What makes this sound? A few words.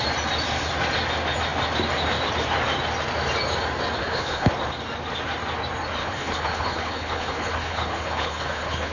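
heavy machinery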